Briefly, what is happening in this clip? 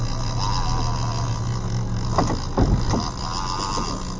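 Suzuki outboard motor running low and steady, with wind and water noise on the microphone.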